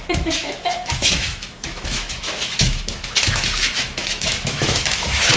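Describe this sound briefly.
Two Siberian huskies play-fighting on a laminate floor: claws clicking and scrabbling and bodies scuffling.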